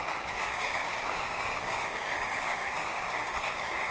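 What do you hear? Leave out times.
The tail of a held barbershop-quartet chord dies away.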